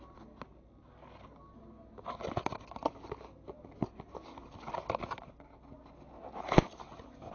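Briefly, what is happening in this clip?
A small cardboard toy-car box being handled and opened, with its packaging rustling and crinkling and scattered clicks and taps.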